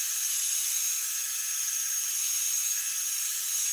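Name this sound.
heat gun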